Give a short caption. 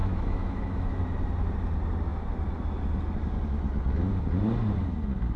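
Benelli TNT 600i's inline-four engine running steadily at low speed on a dirt track, heard from the rider's helmet camera along with road and wind noise.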